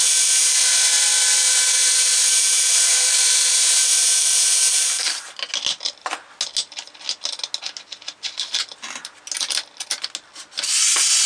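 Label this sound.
belt grinder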